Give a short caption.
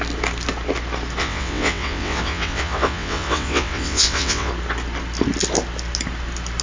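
Crunching and chewing as crispy fried birria tacos are bitten into and eaten, with scattered crackles and wet mouth sounds.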